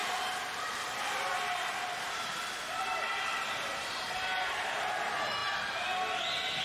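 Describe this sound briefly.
People cheering and shouting at a swimming race, their voices rising and falling in long calls, over a steady wash of splashing water and pool-hall noise.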